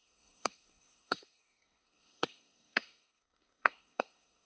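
Batoning: a round wooden baton knocking on the spine of a small carbon-steel bushcraft knife (Dickmann Feather II), driving the blade down to split a small block of wood. There are about seven sharp knocks at an uneven pace, some in quick pairs.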